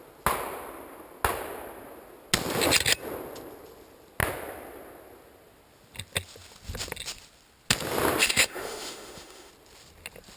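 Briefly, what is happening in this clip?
A string of about eight shotgun shots in uneven groups, each sharp report trailing off in a long echo through the woods.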